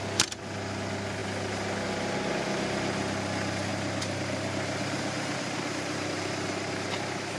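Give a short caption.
Hyundai 80CR-9A excavator's diesel engine idling steadily.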